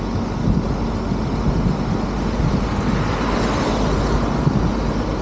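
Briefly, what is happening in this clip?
Car driving along a road, heard from a microphone on its roof: steady wind rush and road rumble.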